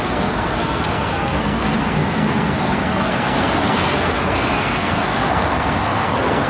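Steady road traffic noise from cars driving along a city street, heard from the sidewalk.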